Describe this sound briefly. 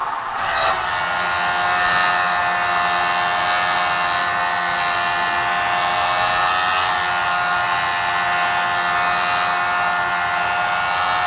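Jooltool sharpening system running: the motor spins an abrasive disc steadily while an edge is ground against it, giving a continuous grinding rub.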